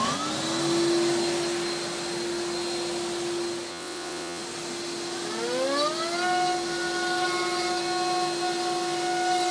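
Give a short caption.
A CNC router spindle and the FoxAlien HFS-800 HEPA vacuum run together while a quarter-inch two-flute upcut bit machines pine.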